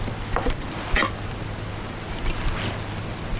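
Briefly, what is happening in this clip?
Crickets chirping steadily in a high, rapidly pulsing trill.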